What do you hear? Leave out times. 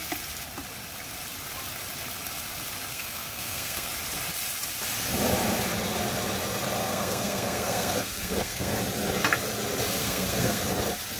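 Marinated pork neck sizzling in a wok as it is stirred.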